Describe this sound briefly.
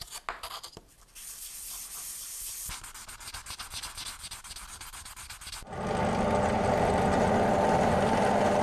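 Sanding and rubbing on a part, in several stretches with short pauses between.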